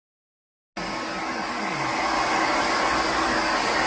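Silent for about the first second, then a hair dryer starts blowing and runs steadily.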